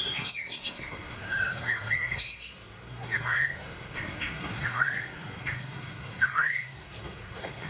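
Young white-rumped shama calling: short chirps and harsher squawk-like notes that sweep upward, one burst every second or two. A low steady hum runs underneath.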